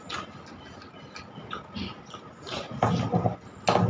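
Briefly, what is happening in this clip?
Close-up eating sounds: irregular wet clicks and smacks of a mouth chewing rice and dal, with fingers squishing rice and lentil dal on a steel plate.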